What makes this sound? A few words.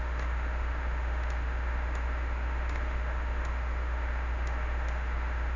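computer mouse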